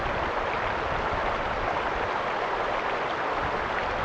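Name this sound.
wind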